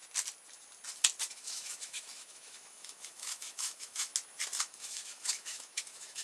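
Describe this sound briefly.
A sharp knife cutting and paring blocks of foam packaging: quick, irregular scraping strokes of the blade through the foam, in clusters separated by short pauses.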